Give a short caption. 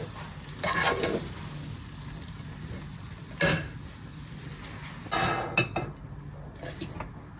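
A plastic slotted utensil stirring and scraping cooked rice in a metal cooking pot, with a few sharp knocks of the utensil against the pot.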